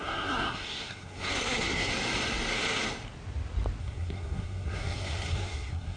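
A man breathing heavily close to the microphone, with no words: three long breaths, the middle a half, about one and a half seconds in, the loudest.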